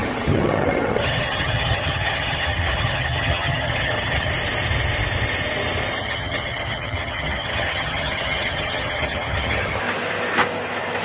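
Handheld fiber laser welding gun running a weld along a metal plate: a loud, steady hiss with a bright high edge starts about one and a half seconds in and cuts off suddenly about eight seconds later. A single sharp knock follows near the end.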